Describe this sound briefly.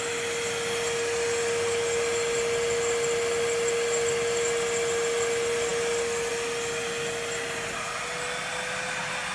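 Steam-vacuum cleaner running, its vacuum motor giving a steady whine that shifts slightly in pitch a few times.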